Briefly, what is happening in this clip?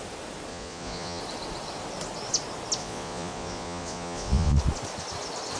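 Small birds calling faintly, short high chirps and a trill, over quiet outdoor background noise.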